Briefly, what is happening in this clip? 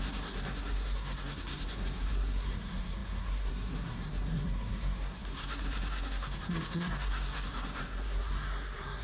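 Coloured pencil scratching faintly on paper in quick back-and-forth shading strokes.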